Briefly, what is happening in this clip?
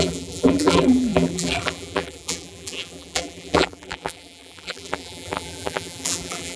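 Shrimp, garlic and onion sizzling in a nonstick frying pan while a spatula stirs them.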